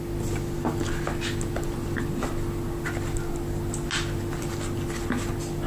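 Scattered small clicks over a steady low hum, with one sharp smack about three and a half seconds in.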